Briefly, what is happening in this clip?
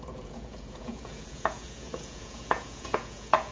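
Diced onion going into hot butter and olive oil in a stainless frying pan, with a faint sizzle.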